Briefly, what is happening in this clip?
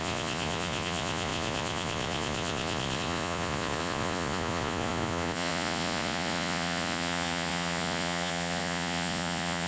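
Vintage farm tractor engines labouring under full load while dragging a weight-transfer pulling sled.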